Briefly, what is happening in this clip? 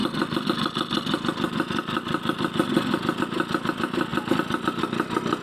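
Yamaha F1ZR's two-stroke single-cylinder engine idling steadily while its carburettor is worked on and adjusted.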